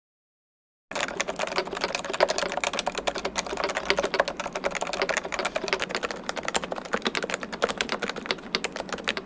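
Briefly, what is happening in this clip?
Fast, steady typing on a Leopold keyboard with Topre switches, its sliders and stabilisers lubed and its alpha keys without silencing rings.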